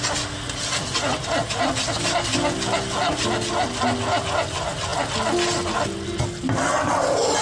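A metal spoon stirring and scraping thick caramel filling of butter, brown sugar and sweetened condensed milk around a nonstick frying pan, with the mixture sizzling as it cooks. The strokes come about three or four a second, and a sharp click about six and a half seconds in is followed by a denser sizzle.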